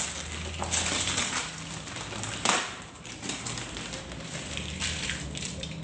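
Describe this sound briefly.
A courier bag crinkling and tearing as it is pulled and ripped off a cardboard box, in irregular rustles and rips.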